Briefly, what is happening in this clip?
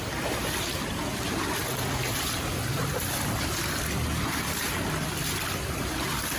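Fast-flowing floodwater rushing and churning, with wind rumbling on the microphone.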